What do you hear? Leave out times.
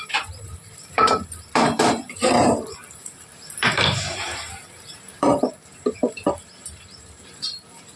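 Irregular clinks and knocks of a utensil against metal cooking pots as parboiled rice is scooped into the biryani pot.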